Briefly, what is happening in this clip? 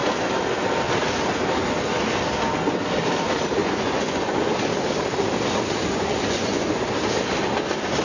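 Norfolk Southern freight train: the locomotive's air horn blows in long blasts with short breaks.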